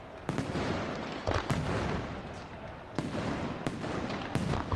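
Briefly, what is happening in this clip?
Aerial firework shells bursting in a display, about fifteen sharp bangs at irregular intervals, with a continuous crackling hiss from the falling stars between them.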